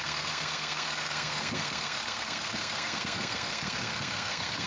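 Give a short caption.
Engines of a Kato hydraulic excavator and a small cargo truck running steadily side by side.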